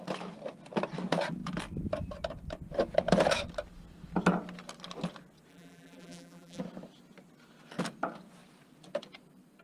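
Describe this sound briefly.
Metal clattering and knocking from a desktop computer case being pulled and worked at by hand to free a part that won't come off.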